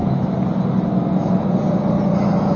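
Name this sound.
vehicle engine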